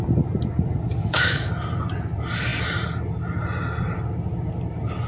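Steady low hum of an idling diesel locomotive, with faint voices of people talking.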